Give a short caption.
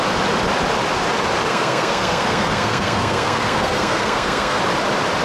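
Steady rushing of a shallow, clear river running over riffles.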